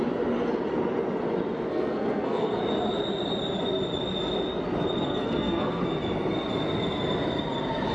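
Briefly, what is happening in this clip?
New York City subway train pulling into an underground station: a loud steady rumble of the cars rolling past the platform.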